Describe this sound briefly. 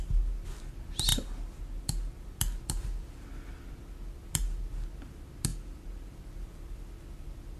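Computer mouse buttons clicking: about ten short, sharp clicks at irregular intervals, some in quick pairs, as shapes are selected and dragged.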